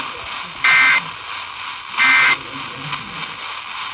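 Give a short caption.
Eton Elite Traveler radio playing a NOAA Weather Radio broadcast through its speaker.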